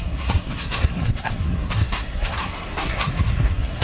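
Freight train cars rolling past close by: a steady low rumble with steel wheels clicking irregularly over the track.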